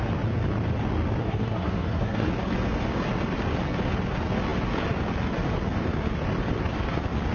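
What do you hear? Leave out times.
Steady, loud, deep noise of a high-rise building collapsing in a demolition implosion.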